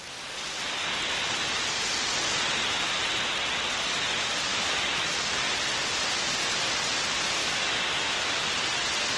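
Steady hiss of shortwave static from an SDRplay RSPdx receiver in AM mode, tuned between stations in the 31 m band where no signal is coming through. The hiss builds over the first second, then holds level.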